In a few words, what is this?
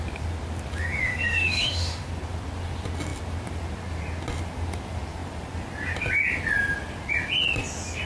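bird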